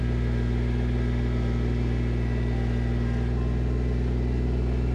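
Engine of a Kubota WP80D riding rice transplanter running steadily, heard from the driver's seat, with an even, unchanging pitch.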